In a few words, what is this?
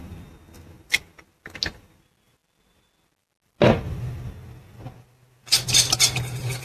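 whisk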